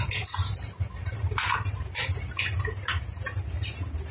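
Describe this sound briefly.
Thick spaghetti sauce poured and squeezed from a pouch into an aluminium pot of meat, with wet squelching and many small clicks and taps of a wooden spatula against the pot.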